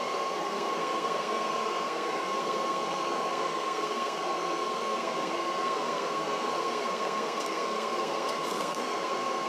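Steady room noise: an even hiss with a constant high whine, like a fan or air conditioner running. A few faint clicks come about seven and a half seconds in.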